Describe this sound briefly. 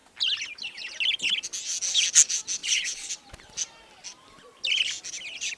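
Budgerigars chirping and chattering in quick, high bursts.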